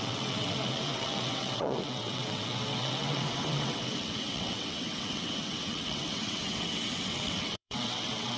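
Sawmill band saw and its motor running steadily: a constant mechanical hum with a hiss on top, a low steady tone for about the first four seconds, and one brief louder knock about two seconds in.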